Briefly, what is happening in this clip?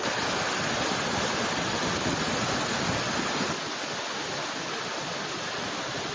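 Mountain waterfall pouring over rocks.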